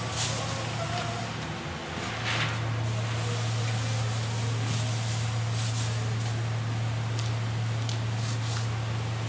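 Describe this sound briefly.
A steady low machine hum from running shop equipment, with plastic masking sheet crinkling and masking tape being pulled off the roll in short rips over it.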